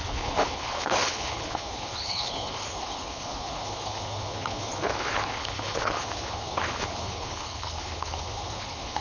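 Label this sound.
outdoor ambience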